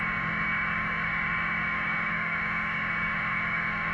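Steady hiss of static with a low hum under it, from a live broadcast audio feed. The hiss cuts in suddenly at the start and holds level throughout.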